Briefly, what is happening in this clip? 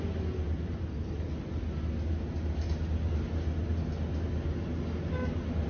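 Steady low rumble of a city bus's engine and road noise, heard from inside the moving bus.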